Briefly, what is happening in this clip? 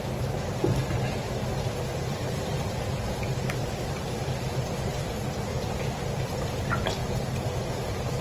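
Thick coconut cream poured from a carton into a bowl of beaten eggs, over a steady low hum and hiss, with a few light clicks or knocks.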